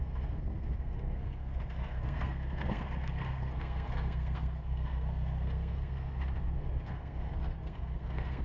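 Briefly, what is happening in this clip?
Jeep engine working at low speed on a rutted dirt trail, its pitch dipping and recovering as the revs change.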